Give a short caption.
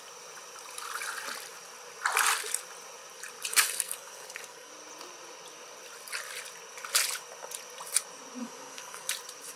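Water dripping and splashing, with scattered sharp clicks, from a wet freshwater mussel being handled.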